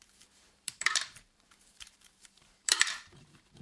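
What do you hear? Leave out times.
Metal tools and engine parts clinking and knocking in scattered, irregular strikes as the engine is worked on by hand.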